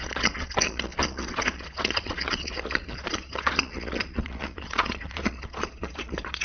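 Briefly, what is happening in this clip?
Close-miked chewing of crispy fried chicken: steady crunching and crackling of the breading between the teeth.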